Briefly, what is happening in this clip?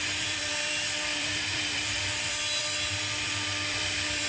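CNC wood router's air-cooled spindles running at speed and engraving wood.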